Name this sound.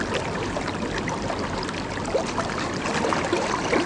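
river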